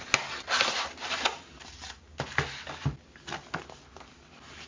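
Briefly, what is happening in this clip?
Handling of a model train set's cardboard box, foam tray and paper instructions.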